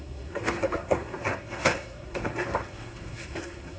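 Irregular rustling and light clicks and knocks of items being rummaged out of the bottom of a book subscription box.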